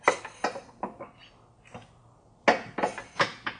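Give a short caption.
Steel rear sway bar of a VW Golf GTI Mk7 clanking and rattling against the rear suspension and underbody as it is twisted and rocked free of the control arms.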